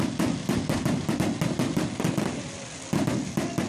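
Fireworks display: a rapid string of sharp bangs from bursting aerial shells, about four a second. The bangs thin out past the middle and pick up again with a loud one about three seconds in.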